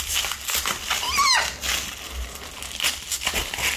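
Packaging crinkling and rustling as an item is pulled out of it, with a short squeak about one and a half seconds in and a sharp click about three seconds in.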